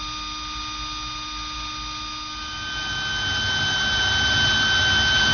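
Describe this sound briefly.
Cordless drill motor running at a steady speed, spinning the core wires while wrap wire is fed onto them to form a fused Clapton coil.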